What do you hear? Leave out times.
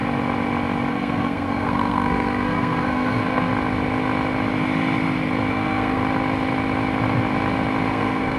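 Dirt bike engine, heard from the rider's helmet, running at a steady cruising pitch along a paved lane.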